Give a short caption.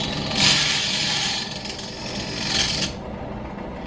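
A gouge cutting into a spinning blank of cured epoxy resin and cherry burl on a wood lathe: a continuous scraping, hissing cut that breaks off briefly several times as the tool lifts.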